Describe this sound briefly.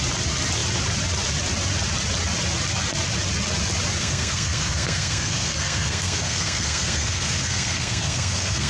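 Steady outdoor noise: an even rain-like hiss over a low rumble, with a few faint clicks.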